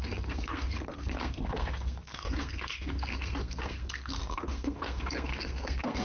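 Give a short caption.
Close-miked wet chewing and mouth sounds of a person eating spicy stir-fried pork with rice, with chopsticks and a spoon clicking against a stainless steel rice bowl.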